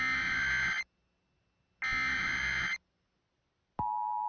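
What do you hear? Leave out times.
Emergency Alert System tones.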